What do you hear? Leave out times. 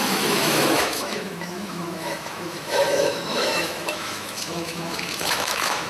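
Masking film being peeled off a sheet of glass.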